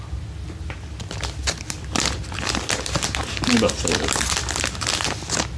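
Dense crackling and crinkling as a wrapped ice cream sandwich is held and eaten close to the microphone. It starts about one and a half seconds in and runs on in quick, irregular clicks until just before the end.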